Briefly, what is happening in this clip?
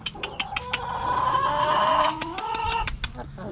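Domestic hens clucking and calling in short bursts.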